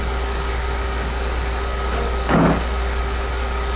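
A door slamming shut once, about two and a half seconds in, over a steady low hum on an old film soundtrack.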